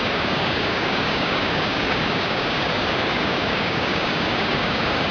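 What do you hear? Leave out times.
Water rushing steadily, a continuous even roar that does not change.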